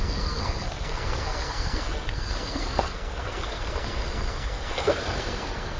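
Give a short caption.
Shoreline water sloshing and splashing, with wind rumbling on the microphone.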